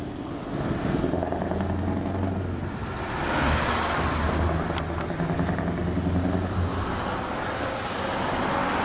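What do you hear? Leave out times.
Open-piped Scania 164 580 V8 truck engine accelerating hard past the listener.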